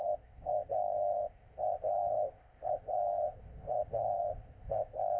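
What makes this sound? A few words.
dove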